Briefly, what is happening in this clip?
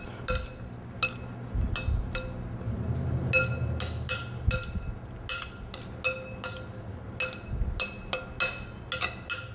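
Metal spoon clinking against a glass mixing bowl while shrimp and chopped vegetables are stirred in sauce.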